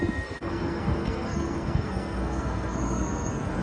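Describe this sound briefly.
A Skyline rapid-transit train pulling out of the station.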